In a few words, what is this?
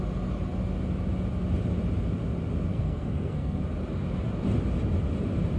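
car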